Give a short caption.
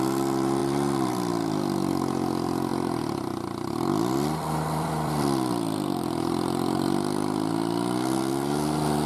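VST Shakti MT 224-1D mini tractor's three-cylinder diesel engine running under load while pulling a rotavator through wet mud.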